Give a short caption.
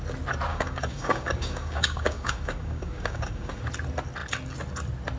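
Close-miked eating of grilled skewered food.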